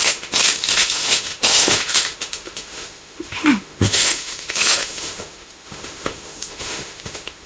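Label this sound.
packaging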